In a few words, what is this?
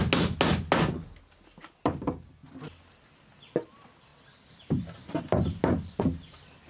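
hammer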